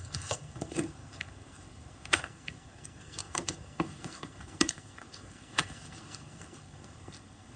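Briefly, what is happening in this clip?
Paper and cardstock being handled on a craft table.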